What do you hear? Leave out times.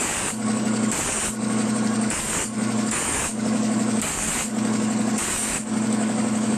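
Compressed air hissing from an air blow gun onto a washed audio mixer's circuit board to drive out the leftover water, over the steady hum of a piston air compressor running.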